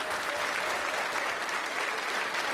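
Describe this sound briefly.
Live audience applauding, steady clapping from a large crowd.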